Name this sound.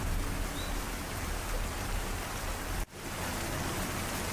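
thunderstorm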